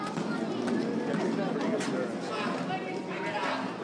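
Indistinct voices of people chatting, carrying in a large hall, with a few sharp knocks in the first half.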